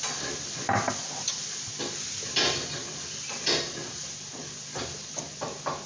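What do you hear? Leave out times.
A spoon clinking and scraping on a ceramic plate as food is scooped up, in a dozen or so short, separate taps and scrapes.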